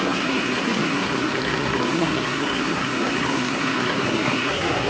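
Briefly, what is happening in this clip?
Small boat's outboard motor running steadily while under way.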